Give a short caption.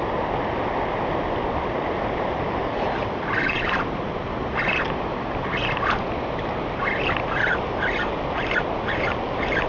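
River water rushing over rocky rapids: a steady, fairly loud wash with some wind on the microphone.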